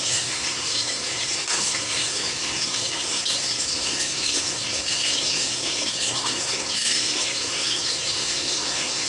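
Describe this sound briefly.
Eggplant frying in hot oil in a wok.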